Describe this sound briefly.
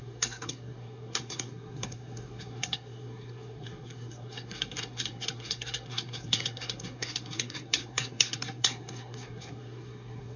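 Small plastic telescope parts being handled and fitted together: scattered clicks and scrapes.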